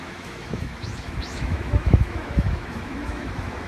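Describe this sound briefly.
Wind buffeting the microphone in irregular low gusts.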